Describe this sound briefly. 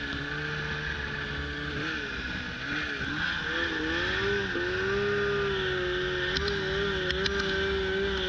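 Snowmobile engine running at speed, its pitch wavering with the throttle.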